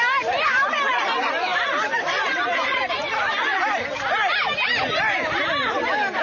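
A crowd of men and women shouting and arguing over one another, loud and without a break.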